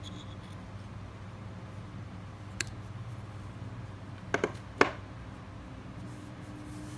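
Small diagonal cutters snip the tag end of a fishing line knotted to a hook, followed a little later by a few sharp clicks, the loudest near the middle, as the hook and line are handled. A steady low hum sits underneath.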